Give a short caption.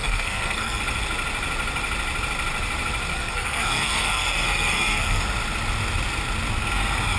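Motorcycle engine idling, a steady low rumble, while stopped at a junction amid light city traffic.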